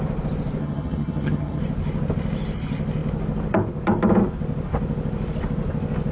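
Fishing boat's engine running steadily in a low hum, with a few short sharp knocks about three and a half seconds in.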